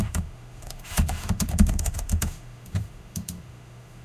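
Typing on a computer keyboard: a quick run of keystrokes for about two and a half seconds, then a few spaced ones.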